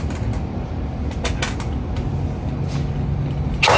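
A framing nailer fires once near the end, a single sharp crack with a brief ringing, driving a nail into a wooden roof truss. Before it there is a low steady hum and a few faint ticks.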